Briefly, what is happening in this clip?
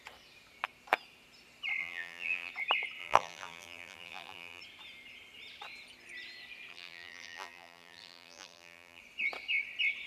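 Small birds calling in quick series of short, high chirps, over the sharp clicks of loose stones under footsteps.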